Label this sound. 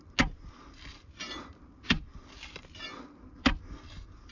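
digging bar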